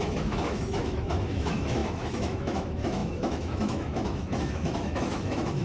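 Mine-train ride cars rolling along their track: a steady clatter of wheels on rail.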